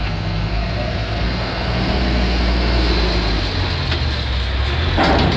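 Diesel engine of a large container truck running as the truck moves slowly past at close range. Near the end come two short, loud, sharp noises about half a second apart.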